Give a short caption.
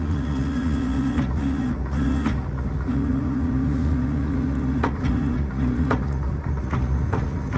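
Prusa XL 3D printer's stepper motors driving the toolhead across the gantry during dock calibration.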